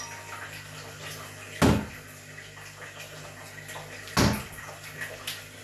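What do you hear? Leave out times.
Two darts striking a dartboard hung on a door.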